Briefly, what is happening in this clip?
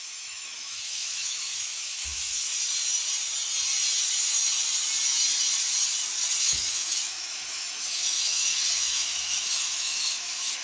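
Handheld angle grinder cutting out the mortar joints of brickwork, a steady gritty grinding hiss that surges a little as the tool is worked along the joints.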